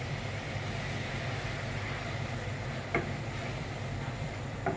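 Warm milk being stirred into roasted semolina in a nonstick pan: a steady low hiss, with the spoon clicking against the pan twice, about three seconds in and near the end.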